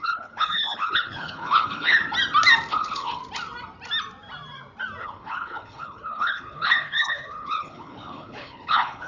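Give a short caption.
Seven-week-old Belgian Malinois puppy giving a rapid run of high-pitched yips and little barks as it bites and tugs on a rag toy.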